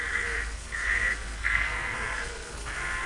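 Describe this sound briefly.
Crows cawing.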